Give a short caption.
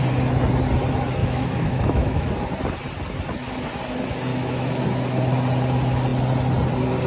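Jet ski engine running at speed with a steady hum over the rush of its wake and spray.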